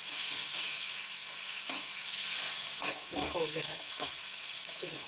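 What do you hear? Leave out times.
Vegetable sabzi sizzling as it fries in a pan.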